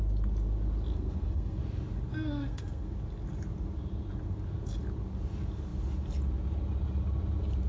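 Steady low rumble of a car's idling engine heard from inside the cabin, under soft biting and chewing sounds of someone eating a cupcake, with a short hum of the voice about two seconds in.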